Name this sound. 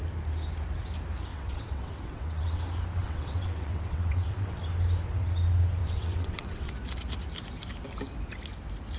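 cat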